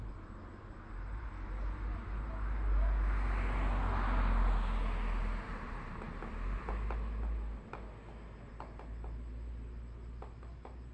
沙湖壢, Baoshan Township - next to the reservoir
Next to the reservoir, The sound of the plane, Traffic sound, The workers are refurbishing the house, Binaural recordings, Sony PCM D100+ Soundman OKM II
Hsinchu County, Taiwan, 15 September 2017